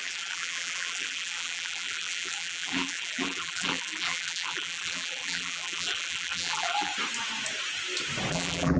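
Steady rain falling on a flooded concrete yard: a constant hiss with louder single drips and splashes scattered through the middle. A low rumble comes in near the end.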